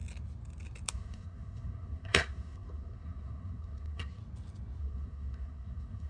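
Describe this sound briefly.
Scissors cutting through faux fur fabric in a long run of short snips, with a few louder sharp clicks.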